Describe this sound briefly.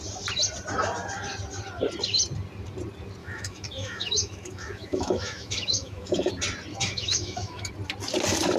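A flock of house crows feeding from bowls: small clicks and taps from pecking, with scattered short bird calls.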